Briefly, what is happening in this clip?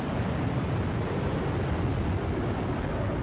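Rocket engine roar as the New Shepard booster's single BE-3 hydrogen-oxygen engine lifts off: a dense, steady rumble with the most energy in the low end.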